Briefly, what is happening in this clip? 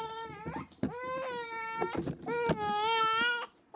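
One-month-old baby crying in a string of about seven wails. The first two are harsh and hoarse.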